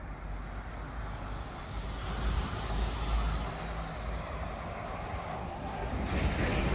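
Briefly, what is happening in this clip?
Street traffic: a steady low rumble of engines and tyres.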